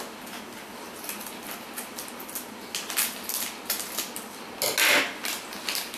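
Small plastic sauce sachet rustling and being snipped open with scissors: scattered light clicks and crinkles, with one louder crinkle about five seconds in.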